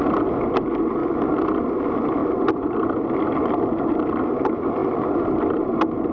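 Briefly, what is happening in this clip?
Steady rumble of travel along a gravel track, with wind and handling noise on a moving camera and faint clicks now and then.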